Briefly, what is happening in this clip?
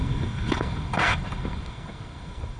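Tennis balls struck by rackets during a rally.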